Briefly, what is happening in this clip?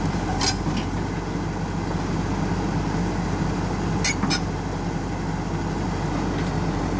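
XCMG XE140 crawler excavator's diesel engine running steadily while the machine is driven onto a flatbed trailer, with a few sharp metallic clanks.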